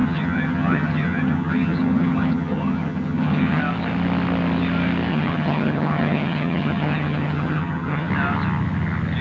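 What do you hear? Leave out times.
Light aircraft's piston engine and propeller running steadily: a glider tow plane.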